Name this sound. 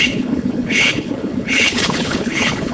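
bird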